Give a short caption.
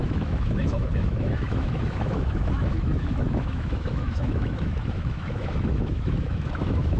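Steady wind buffeting the microphone aboard a Scruffie 16 wooden sailing dinghy under way, with water washing along the hull.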